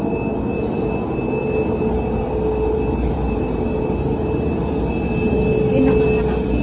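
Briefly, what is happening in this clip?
Steady low machine rumble inside a steel hull, with a constant thin whine over it and a few sharp knocks.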